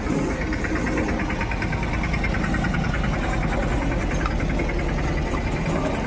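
An engine idling steadily with a low hum throughout.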